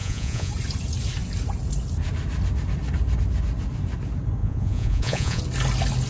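Hands scrubbing wet, shampoo-lathered hair, with water dripping and trickling. The sound grows fuller a little after four and a half seconds in.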